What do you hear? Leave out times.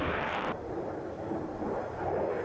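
Lockheed Martin F-35's single Pratt & Whitney F135 afterburning turbofan running at full power on takeoff, a loud, dense roar.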